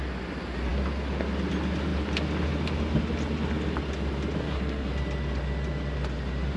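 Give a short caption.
Jeep driving along a dirt trail, heard from inside the vehicle.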